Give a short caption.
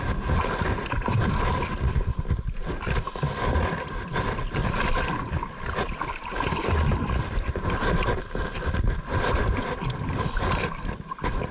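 Wind gusting on the microphone and sea water splashing around the boat on open water, with a faint steady whine underneath.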